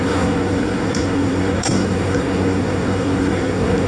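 A metal drill chuck is fitted onto a magnetic drill's spindle: a faint click about a second in, then a sharper metallic click just before two seconds. A low, steady electrical hum runs underneath.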